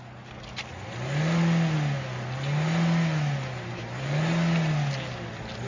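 Ford Fiesta ST's turbocharged four-cylinder engine running steadily, then, about a second in, revved in an even rhythm: four smooth rises and falls in pitch, one about every second and a half.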